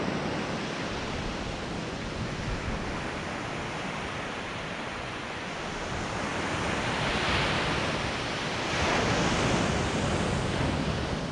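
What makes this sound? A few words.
ocean waves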